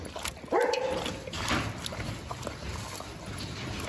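A dog eating wet food from a metal basin, lapping and chewing. A dog barks once, sharply, just under a second in, the loudest sound.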